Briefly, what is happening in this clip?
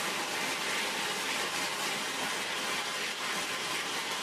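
GORE Mk.1 hybrid rocket engine firing on a static test stand: a loud, steady rush of exhaust noise.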